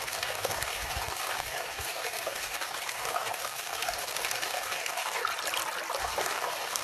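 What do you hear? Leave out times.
Small, shallow woodland stream running and trickling over rocks.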